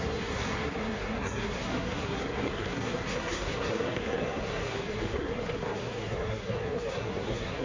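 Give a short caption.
Regional passenger train of red DB Regio coaches rolling past close by, a continuous rumble with the wheels clacking over rail joints and points.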